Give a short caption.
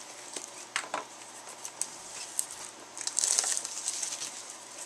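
Clear plastic packaging crinkling and rustling as it is handled, with scattered light clicks and taps.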